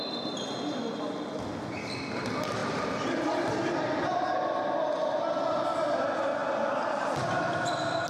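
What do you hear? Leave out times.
Indoor futsal play in a large, echoing sports hall: players' voices calling out over one another, with the ball being kicked and bouncing on the court floor.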